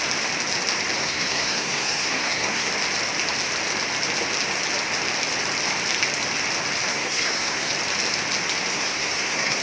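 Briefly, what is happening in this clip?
Heavy rain falling steadily: a dense, even hiss of rain on surfaces, with a few louder drops ticking through it.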